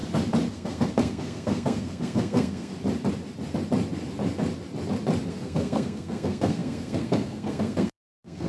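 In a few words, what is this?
drums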